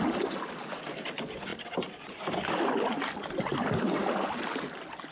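Kayak paddle strokes: the blade dipping and pulling through calm river water, the swish swelling and fading with each stroke every second or two.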